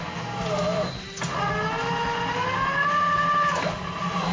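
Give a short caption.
Industrial twin-shaft shredder chewing through a stuffed plush toy: a steady motor hum under a pitched whine that wavers and drops out briefly a few times as the cutters strain on the stuffing.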